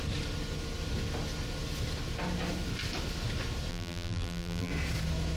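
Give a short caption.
Knocks and clanks from an 1870s single-cylinder stationary steam engine's flywheel and belt pulley as it is pushed round by hand, over a steady low hum.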